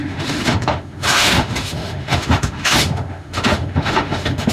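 Sheet of paper being sliced with a very sharp folding knife blade (Des Horn Imvubu): short hissing slicing strokes. The two strongest come about a second and a half apart, with lighter paper rustles between.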